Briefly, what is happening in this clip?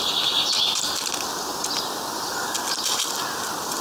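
Irregular sharp clicks and taps of a white wagtail pecking among sunflower seeds and husks on a wooden feeder tray, with birds chirping in the background.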